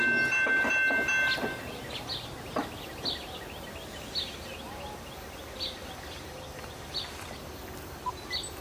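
Locomotive air horn sounding a steady chord, with a low rumble under it, that cuts off about one and a half seconds in. Then quiet outdoor ambience with faint, short, high chirps about once a second.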